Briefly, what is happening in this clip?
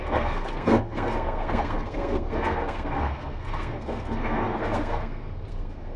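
Wet clothes and a blanket being lifted and plunged by hand in a plastic basin of water: irregular sloshing and splashing, with water streaming off the raised fabric.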